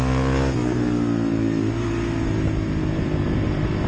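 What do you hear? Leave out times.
Motorcycle engine heard on board while riding, its pitch climbing and dropping back again and again as the rider accelerates, shifts and rolls off, over steady wind noise.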